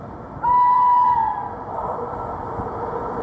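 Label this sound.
train horn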